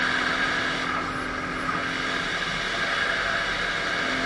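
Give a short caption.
Dirt bike engine running.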